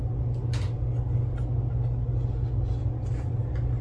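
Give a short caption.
Steady low background hum, with a few brief soft scratches and rustles of fingers working adhesive metal foil onto a plastic model car chassis.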